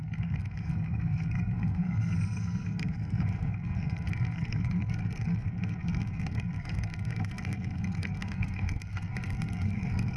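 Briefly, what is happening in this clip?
Fat bike ridden fast over snow: a loud, steady low rumble of wind on the handlebar camera's microphone and of the fat tyres rolling, with frequent small knocks and rattles from the bike over bumps.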